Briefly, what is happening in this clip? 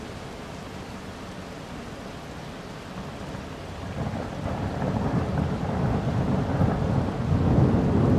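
Steady rain with a long roll of thunder.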